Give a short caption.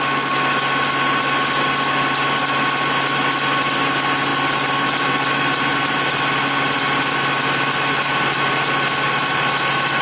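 Capstan lathe running in gear at about 1000 RPM, a steady whine over a machine hum.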